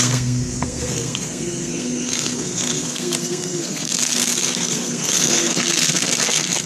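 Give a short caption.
Radio-controlled scale truck driving through a pile of dry leaves.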